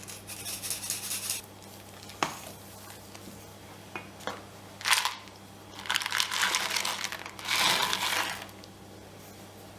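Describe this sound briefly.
Clinks and knocks of a whisk and utensils against a stainless-steel mixing bowl.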